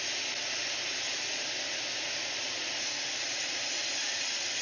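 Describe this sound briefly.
Band sawmill headrig running.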